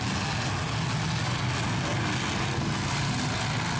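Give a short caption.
Several demolition-derby pickup truck engines running at once, a loud, steady, blended engine din with no single clear crash.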